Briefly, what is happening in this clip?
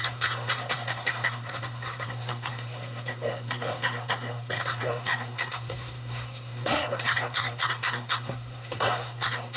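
Dressmaking shears cutting through stretch interfacing with a paper pattern pinned on, a run of irregularly spaced snips and scraping of the blades along the table.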